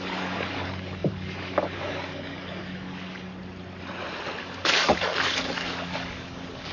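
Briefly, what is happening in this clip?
Sea kayak coming into a gravel beach: water lapping and splashing around the hull in the shallows, under a steady low hum.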